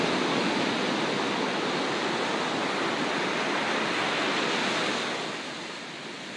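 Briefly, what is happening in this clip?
Ocean waves breaking and washing ashore.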